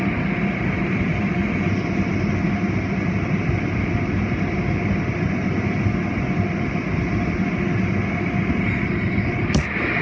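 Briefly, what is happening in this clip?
Automatic tunnel car wash heard from inside the car: a steady rumble of water spray and spinning cloth brush strips slapping and rubbing over the car.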